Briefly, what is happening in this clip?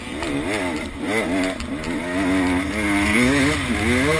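Enduro dirt bike engine under way on a rough trail, its revs repeatedly climbing and dropping as the throttle is worked through the gears.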